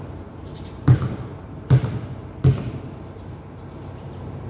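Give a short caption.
Basketball being dribbled on a hard painted court.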